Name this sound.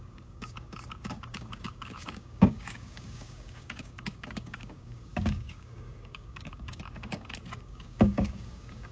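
spray bottle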